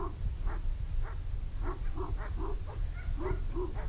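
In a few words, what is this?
dog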